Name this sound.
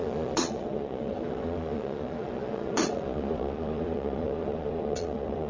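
hammer on drift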